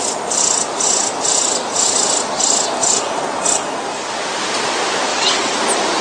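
Nestling songbirds begging with short, high-pitched calls, about three a second, while being fed; the calls stop about four seconds in. A single faint chirp follows near the end.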